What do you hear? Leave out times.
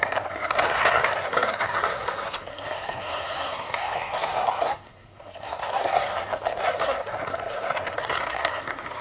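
Plastic toy car-carrier truck pushed by hand along a tiled floor: a steady whirring scrape of its wheels rolling on the tile, broken by three short pauses.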